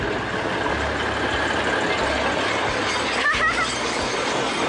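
Red narrow-gauge diesel locomotive of the Alishan Forest Railway passing close by with its engine running steadily.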